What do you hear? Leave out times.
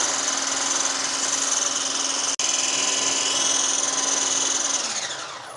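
Electric hand beater with a wire whisk attachment running steadily at speed, whipping egg whites into stiff foam in a bowl.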